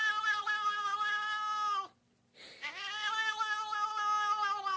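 A cat yowling: one long, drawn-out howl that drops in pitch and breaks off about two seconds in, then after a short pause a second long howl that slides up and holds.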